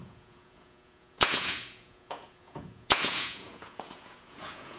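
Pneumatic staple gun firing three times, about a second and a half apart, each a sharp crack followed by a short hiss of air, tacking a thin wooden wrap panel onto a trailer's frame.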